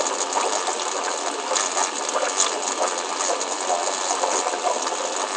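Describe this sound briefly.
Steady water noise with fine crackling and ticking, and small splashes from hands working in a bucket of water.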